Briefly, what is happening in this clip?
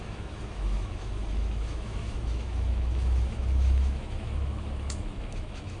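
Street ambience.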